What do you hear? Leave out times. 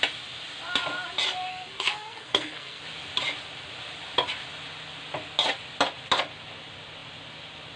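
Gizzards frying in hot oil in a wok, sizzling steadily while a spatula stirs them with irregular scrapes and knocks against the pan.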